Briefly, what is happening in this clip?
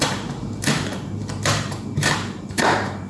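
Kitchen knife slicing red chilies thin on a wooden cutting board, a sharp knock as each cut hits the board.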